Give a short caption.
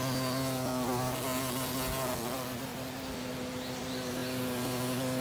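Female carpenter bee buzzing steadily as she bores her nest hole into a wooden trim board, a low hum whose pitch wavers slightly.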